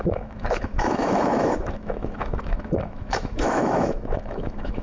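Noodles in a dark sauce being slurped into the mouth, two long wet slurps, one about a second in and one near the end, with short chewing clicks between them.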